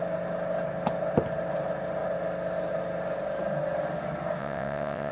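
Electric potter's wheel motor running with a steady hum, with a couple of light clicks about a second in.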